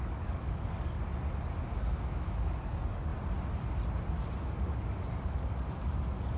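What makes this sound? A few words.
spray can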